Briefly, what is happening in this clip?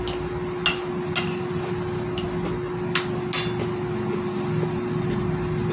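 Eating at a table: a scatter of sharp clicks and clinks of a spoon against plates.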